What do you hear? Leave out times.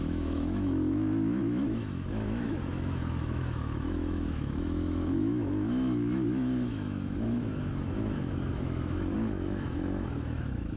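KTM 350 XC-F dirt bike's single-cylinder four-stroke engine being ridden, its pitch rising and falling again and again as the throttle is opened and rolled off, over a steady rush of wind noise.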